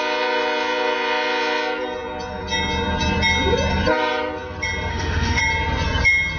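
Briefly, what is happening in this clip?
Canadian Pacific diesel locomotive approaching with its bell ringing steadily over the engine's rumble.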